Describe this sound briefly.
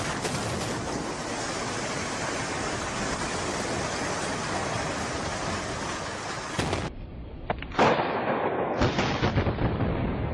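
Building collapse.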